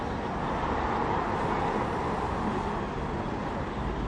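Road traffic on a busy city street: a steady mix of car engines and tyre noise, swelling a little for a couple of seconds about a second in as vehicles pass close by.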